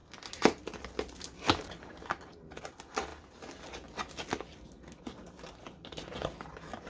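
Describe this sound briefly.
Packaging crinkling and rustling as a rolled diamond-painting canvas is unwrapped and pulled out.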